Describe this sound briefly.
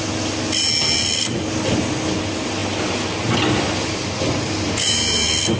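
Automatic band saw blade sharpening machine running its cycle.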